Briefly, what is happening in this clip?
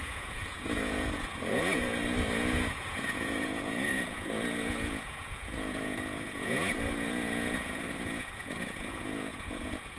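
KTM 300 XC-W's two-stroke engine revving up and down as the dirt bike is ridden along a trail, with short throttle-offs between bursts of power.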